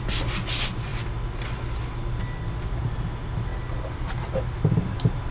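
Steady low hum, with a brief rustling noise about half a second in and a few faint taps, most likely from the borescope rod being handled in the barrel.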